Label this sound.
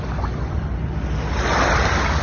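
waves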